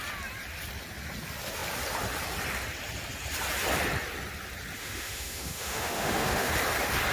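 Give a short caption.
Small sea waves washing onto a pebble beach.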